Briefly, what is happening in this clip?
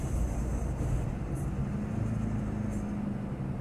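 Volksbus 18.280 OT city bus heard from inside the passenger cabin while underway: a steady engine drone with road rumble.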